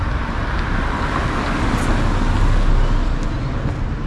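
Street traffic: a car driving past, its tyre and engine noise swelling to a peak about three seconds in and then easing off.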